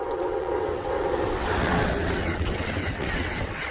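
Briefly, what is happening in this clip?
Amtrak passenger train passing close at speed.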